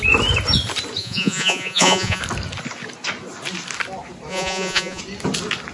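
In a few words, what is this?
goat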